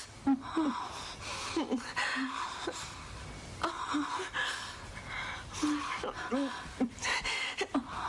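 A woman crying in short, wavering sobs, gasping and catching her breath between them.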